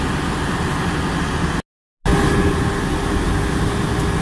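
Steady rumble of a bus driving, engine and road noise heard from inside the passenger cabin. The sound drops out completely for a moment about two seconds in, then resumes unchanged.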